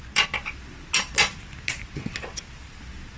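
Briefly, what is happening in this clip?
Irregular sharp metallic clicks and a few short scraping rasps of metal being handled at a mini lathe, with no motor running.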